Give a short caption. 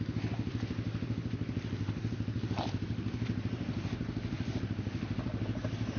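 Farm tractor engine running at a steady speed, with scattered light clicks and crackles.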